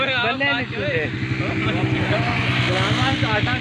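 An engine running at a steady pitch, loudest through the middle, with men's voices over it at the start and near the end.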